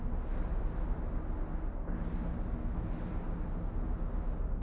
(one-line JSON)
{"title": "Court-St.-Étienne, Belgique - Inside the bridge", "date": "2016-04-08 12:30:00", "description": "Inside a concrete bridge, the sound of the tires scrubing the road. As it's complicate to understand, just know a concrete bridge is empty, and I'm just below the road. In fact, it's here the real sound of the life of a road, from inside.", "latitude": "50.62", "longitude": "4.53", "altitude": "86", "timezone": "Europe/Brussels"}